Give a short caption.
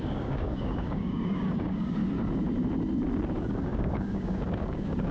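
Wind rushing over an action camera's microphone with the steady rumble of the Mako steel hyper coaster's train running at speed along its track. A few brief high-pitched glides sound over the rush.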